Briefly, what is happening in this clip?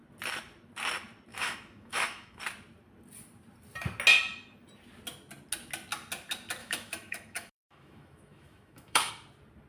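Wire whisk beating eggs in a ceramic bowl, its wires clicking against the bowl in separate strokes that quicken into a fast run of clicks.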